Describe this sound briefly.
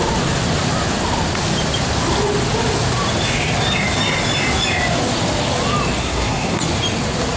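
Steady outdoor background hiss with faint, scattered bird calls: short chirps.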